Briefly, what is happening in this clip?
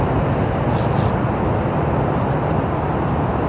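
Steady outdoor background noise: wind on the microphone over a low rumble of road traffic.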